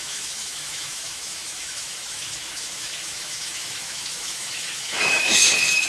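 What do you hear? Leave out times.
Shower spray hissing steadily.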